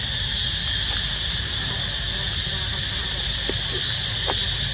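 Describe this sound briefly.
Steady insect chorus, an even high-pitched drone, over a low steady rumble.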